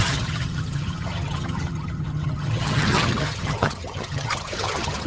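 Small rescue boat moving through floodwater, with water swishing and lapping at the hull. A low hum fades out about halfway through.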